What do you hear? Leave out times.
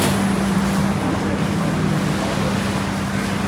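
Steady low hum over a wash of background noise, the ambience of a large open-sided building.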